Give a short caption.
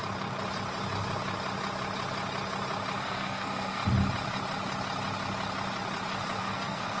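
Sinotruk HOWO dump truck's diesel engine idling steadily.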